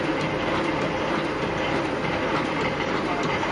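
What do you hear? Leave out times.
Fully automatic wire mesh welding machine running steadily.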